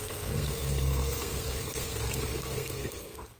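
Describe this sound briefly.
Food sizzling as it cooks, a steady crackling hiss, broken by two abrupt cuts.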